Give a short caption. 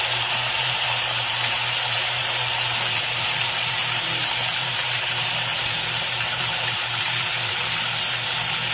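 Tilapia frying in hot oil in a pan.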